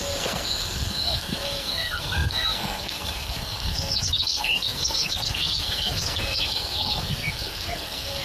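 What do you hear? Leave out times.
Small birds chirping and singing in repeated bursts over faint outdoor background noise.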